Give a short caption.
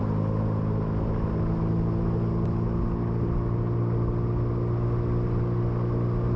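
Motor of a shallow-running tunnel hull boat running underway at a steady pitch.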